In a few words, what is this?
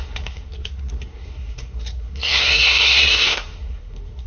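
power drill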